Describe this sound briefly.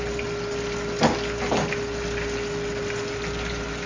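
Steady sizzle of salmon frying in a pan, with a pot of pasta water at the boil and a steady hum underneath.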